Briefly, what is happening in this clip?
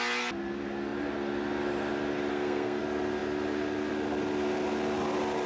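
Off-road race vehicle engines running hard at high, steady revs.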